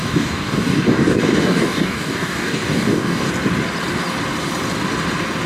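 Kubota DC105X combine harvester running steadily while cutting and threshing rice, its diesel engine and threshing drum making a continuous low machine noise.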